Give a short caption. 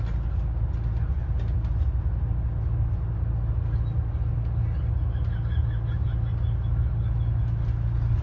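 Scania N94UD double-decker bus on the move, heard from inside the lower deck: a steady low engine and road drone.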